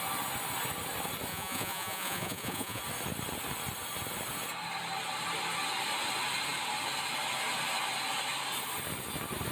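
Sawmill band saw running steadily, its blade ripping a red meranti batu board lengthwise.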